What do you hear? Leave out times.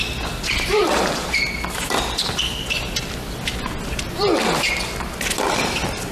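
Tennis rally on a hard court.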